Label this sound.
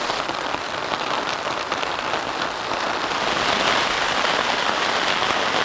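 rain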